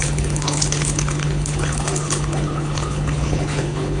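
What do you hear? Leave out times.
Close-mic eating sounds: scattered soft crackles and clicks as a piece of toasted shawarma wrap is chewed and pulled apart by hand, over a steady low hum.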